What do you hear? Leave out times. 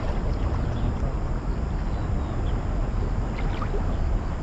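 Steady rushing noise of a small river's flowing water.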